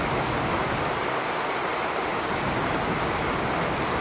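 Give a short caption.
Small woodland creek running over rocks in a little waterfall: a steady, even rush of water.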